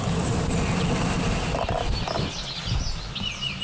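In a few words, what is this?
wild turkey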